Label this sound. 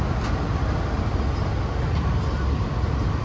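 vehicle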